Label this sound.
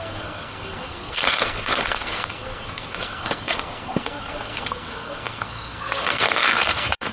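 rustling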